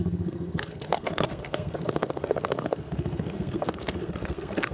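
Small 75cc single-cylinder dirt bike engine running. About half a second in, its steady drone gives way to a rapid, uneven pulsing.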